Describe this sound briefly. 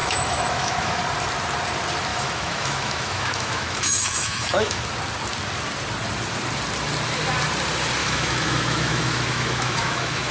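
Street ambience on a rain-wet road.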